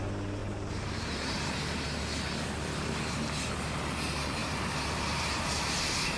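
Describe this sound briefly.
UH-1Y Venom helicopter running, its turbine engines and rotor making a steady, dense drone with fixed low tones.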